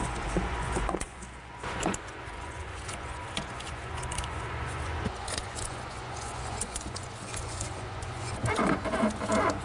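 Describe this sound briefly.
Intake manifold being worked down into a Mini Cooper N14 engine bay: scattered light knocks, clicks and rattles as it bumps against the engine.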